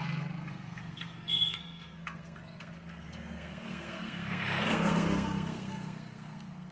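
A motor vehicle engine running steadily, with a vehicle passing by, swelling and fading, about four and a half to five and a half seconds in. A brief high metallic ring about one and a half seconds in.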